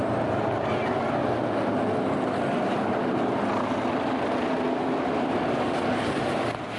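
V8 engines of NASCAR Whelen Euro Series stock cars running at racing speed as the cars pass through a corner, a steady engine sound that drops somewhat in level about six and a half seconds in.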